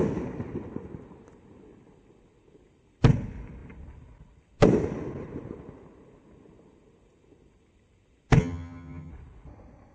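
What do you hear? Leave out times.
Winda Jellyfish Aquarium 9-shot fireworks cake firing.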